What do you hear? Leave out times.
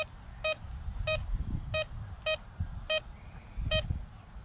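GreenRex metal detector giving short, mid-pitched target beeps about a dozen times at irregular intervals as its coil is swung over the test coins. Low rumbling noise runs underneath.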